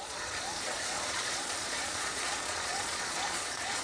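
Chopped onions sizzling steadily in hot oil in an aluminium karai (wok) as a spatula stirs them, at the start of frying them to light brown.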